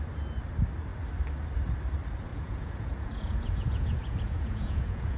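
A low steady rumble with a few short thumps, and a few high bird chirps near the end.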